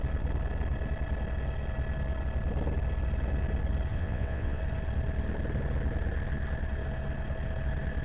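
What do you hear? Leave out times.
Helicopter in flight heard from inside the cabin: a steady, loud, low drone of the rotor and engine with a constant high-pitched turbine whine over it.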